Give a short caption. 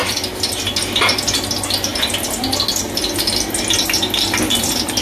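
Light crackling and bubbling from pots cooking on a gas hob.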